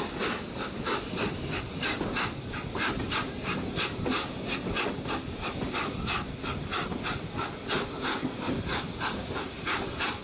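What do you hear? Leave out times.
LNER A4 Pacific 4464 Bittern's three-cylinder steam exhaust beating steadily, heard from a carriage window, with the train's running rumble underneath.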